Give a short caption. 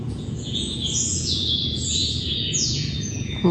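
Small birds chirping and twittering continuously in quick, falling notes, with a low steady rumble beneath that fits a cat purring.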